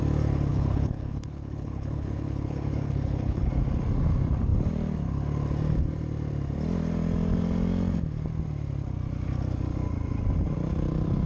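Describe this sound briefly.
Dirt bike engine being ridden along a trail, revving up and dropping back several times as the throttle is opened and closed.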